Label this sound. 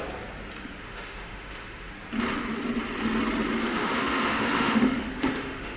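sewing machine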